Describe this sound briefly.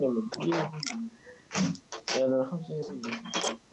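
Indistinct talking from young children in a video call, in short broken phrases.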